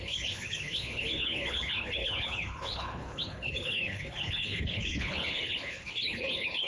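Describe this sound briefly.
Many caged red-whiskered bulbuls singing and chirping at once in a dense, overlapping chatter.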